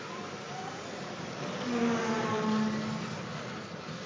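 Small electric motors of Kyosho Mini-Z radio-controlled cars whining and buzzing as they run around the track, swelling to their loudest for about a second midway.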